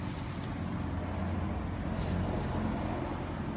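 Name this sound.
engine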